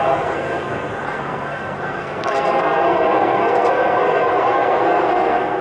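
Locomotive air horn of an approaching CSX freight train: one blast trailing off just after the start, then a longer steady blast from about two seconds in until near the end.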